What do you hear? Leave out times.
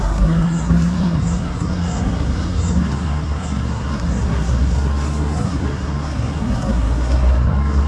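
Low rumble of a motor vehicle engine.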